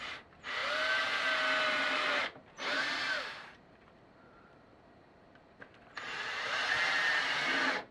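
Cordless drill whining in bursts as it pre-drills pilot holes with a 5/64-inch bit into the window frame for the blind brackets: a brief blip, a run of about two seconds, a shorter run that speeds up and slows down, then after a pause another two-second run and a last short blip.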